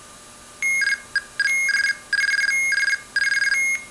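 Arduino blue box playing a stored IMTS mobile-telephone access sequence through a small speaker: a seizure tone and guard tone, then the ANI identifier sent as rapid pulses switching between two high tones at 20 pulses a second, in several short groups. It starts about a second in and stops just before the end.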